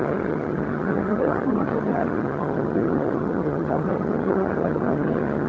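Steady chatter of many people talking at once around a tennis court, overlapping voices with no single speaker standing out.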